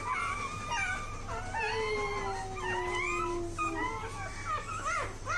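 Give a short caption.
Several newborn Rottweiler puppies whimpering and squeaking at once: many short, high, overlapping cries.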